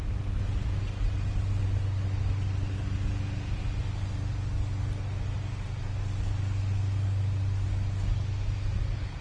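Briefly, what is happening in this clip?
A small boat's motor running steadily, with wind and water noise over it.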